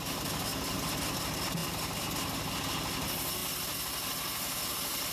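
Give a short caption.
Homemade bandsaw mill running steadily while teak boards are fed by hand through its band blade. The cutting noise grows louder in short spells, several times.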